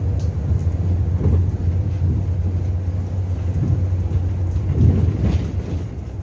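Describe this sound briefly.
Inside a natural-gas city bus on the move: a steady low engine and road rumble.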